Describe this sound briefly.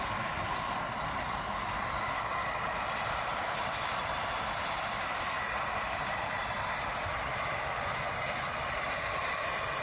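Gas burner of a flame treatment machine running with a steady rushing hiss.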